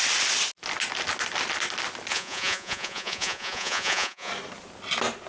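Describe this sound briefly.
Plastic film and plastic bags crinkling and rustling as packaged pork belly is unwrapped and bagged, with kitchen-scissor snips and light clicks and taps from the plastic tray and container. The sounds come in short stretches broken by abrupt cuts.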